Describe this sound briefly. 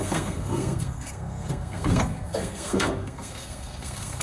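Rubber hip waders being pulled out of a pickup's cab, rustling and squeaking against the seat and door.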